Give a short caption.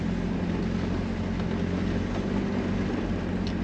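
Toyota motorhome's engine running steadily while the motorhome is driven slowly, heard from inside the cab with a low hum and road and rattle noise.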